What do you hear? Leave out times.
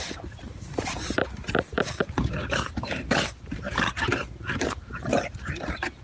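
English Bulldog puppies at play.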